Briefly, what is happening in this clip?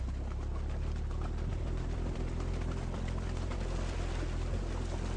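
An amphibious all-terrain vehicle's engine running steadily as the vehicle wades along a shallow stream, with water rushing and splashing around its big low-pressure tyres.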